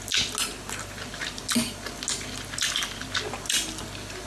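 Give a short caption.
Close-up eating sounds.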